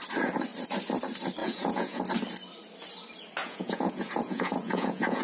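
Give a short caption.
Stone roller (nora) grinding ginger and green chillies on a grinding slab (sil).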